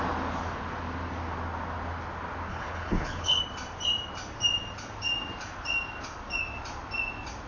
Rijeka, Croatia - Drenova Parking
Sony PCM-D50 wide
9 July